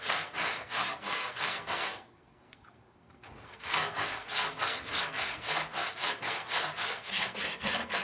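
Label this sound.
hand saw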